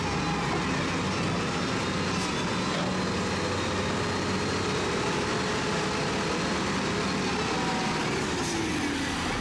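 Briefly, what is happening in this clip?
Heavy diesel engine of a Matador ML50-1 wheel loader running steadily under load as it pushes rock, its level shifting a few times.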